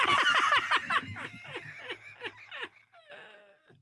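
Men laughing hard: a quick run of short cackles, each dropping in pitch, about five a second, that fades away into a faint wheeze near the end.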